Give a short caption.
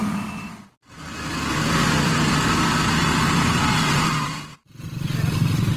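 Crown Sumo crawler combine harvester's diesel engine running steadily at work.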